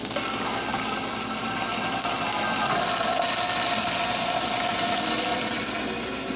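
Thin ground-beef burger patty sizzling in a nonstick frying pan, freshly flipped, a steady frying hiss.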